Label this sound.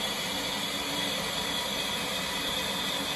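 steam locomotive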